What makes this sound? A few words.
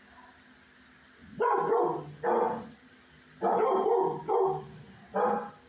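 dog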